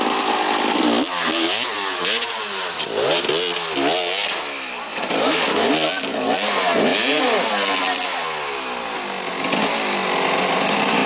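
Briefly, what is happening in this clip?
Enduro motorcycle engine revved up and down over and over.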